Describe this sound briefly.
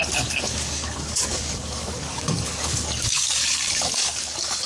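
Shallow lake water splashing and trickling around a hand handling a catfish at the water's edge.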